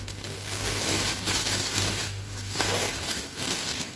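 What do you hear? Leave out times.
Plastic crinkling and rustling, irregular and continuous, as a black plastic bag is handled and plastic-wrapped packs of disposable face masks are pulled out and set down.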